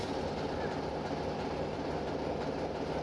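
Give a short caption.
Diesel engine of an LDH45 diesel-hydraulic shunting locomotive running steadily as it moves at low speed, a dense even rumble with a steady low hum that does not change throughout.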